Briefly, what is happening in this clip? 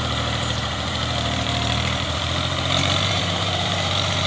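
Ghazi tractor's diesel engine labouring as it pulls a trolley loaded high with sugarcane over rough field stubble.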